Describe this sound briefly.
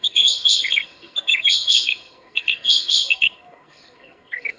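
Female quail calling.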